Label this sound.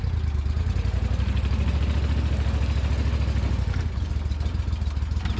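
boat motor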